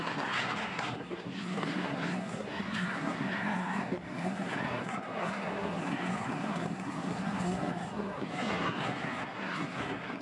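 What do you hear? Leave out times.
Two drift cars sliding in tandem, their engines revving up and down with tyres skidding and squealing.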